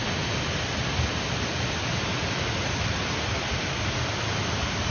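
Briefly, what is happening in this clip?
Steady rushing of a waterfall, an even roar of water with no breaks.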